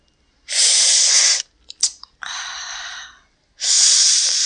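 Tea being sipped from a cup in two loud, hissing slurps about three seconds apart. A sharp click comes about two seconds in, and a softer breathy sound follows it.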